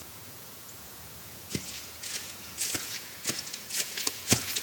Sound effects > Human sounds and actions
walking angry
Angry walking in the forest
walking, forest, walk